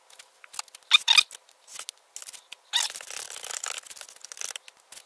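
Bristle brush dabbing and scrubbing wet epoxy into fiberglass cloth along a fin fillet: faint, short scratchy strokes, with a louder pair just under one and a half seconds in and a longer run of brushing in the second half.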